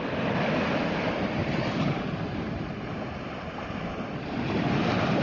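Small sea waves breaking and washing up a sandy beach, surging twice: once just after the start and again, loudest, near the end.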